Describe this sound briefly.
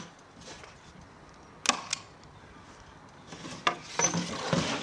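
Hand-held manual staple gun firing staples into the corner joints of a pine stretcher-bar frame.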